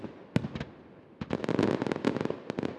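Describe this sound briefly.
Aerial fireworks display.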